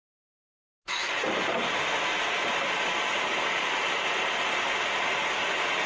scissor lifts machines up down hydraulic movements2
recorded with Sony PCM-D50, Tascam DAP1 DAT with AT835 stereo mic, or Zoom H2
lifts, movements, hydraulic, down, scissor, machines, up